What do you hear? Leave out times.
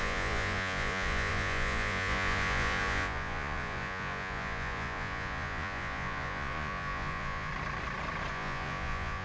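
Cummins 444 six-cylinder diesel idling steadily.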